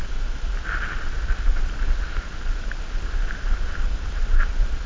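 Low rumble of wind on the microphone, with a faint high drone that swells and fades. A couple of soft clicks come as a miniature horse nibbles feed off the asphalt beside the microphone.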